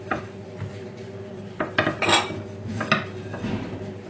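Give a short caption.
A long thin wooden rolling pin knocking and clattering against the countertop as dough is rolled out on it.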